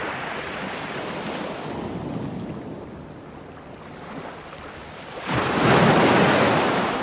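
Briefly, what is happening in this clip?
Ocean surf: waves washing in and receding.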